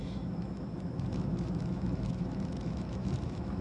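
Steady car cabin noise, a low, even engine hum and rumble heard from inside the car.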